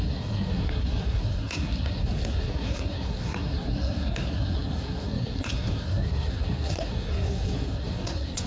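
BPS B1 bushcraft knife shaving thin feather-stick curls down a wooden stick: a string of short, sharp snicks, one per stroke, about a second apart and coming quicker near the end.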